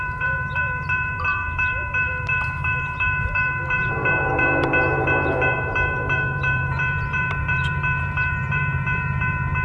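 Railroad grade-crossing signal bell ringing steadily, about three strokes a second, over the low rumble of the approaching Union Pacific freight train's diesel locomotives working under load.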